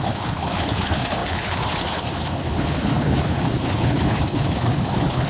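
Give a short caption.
Fox-body Mustang drag car's engine revving hard through a burnout.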